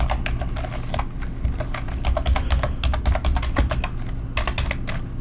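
Typing on a computer keyboard: quick runs of keystrokes, thinning out past the middle, then a last short burst near the end. A faint steady low hum runs underneath.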